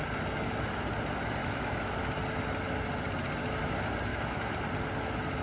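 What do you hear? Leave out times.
Diesel locomotive engine running steadily.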